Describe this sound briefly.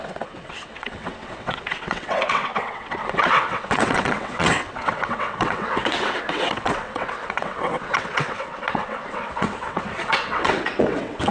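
Irregular clicks and knocks of a dog walking about, its claws and paws on the floor, with a few sharper knocks now and then.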